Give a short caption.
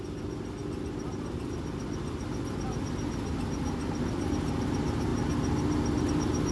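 Combine harvester running with its unloading auger going, paddy grain pouring from the spout into a tractor trolley: a steady engine and auger drone over the hiss of falling grain, growing slowly louder.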